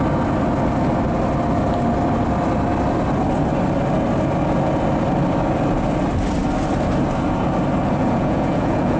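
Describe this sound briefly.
Cabin of a 2008 Solaris Urbino 12 city bus under way: its DAF PR183S3 9.2-litre inline-six diesel and drivetrain running with a steady low hum, a few tones in it drifting slowly in pitch.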